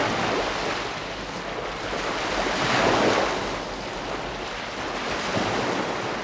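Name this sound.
waves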